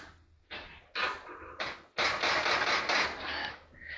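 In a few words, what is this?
handling noise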